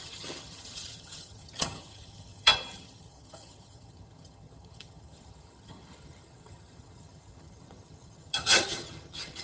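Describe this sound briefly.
A perforated metal spatula knocking and scraping on a cast-iron griddle as a folded mutabbaq is pressed and flipped, giving sharp clicks at irregular moments. A soft sizzle of the frying dough comes in between them.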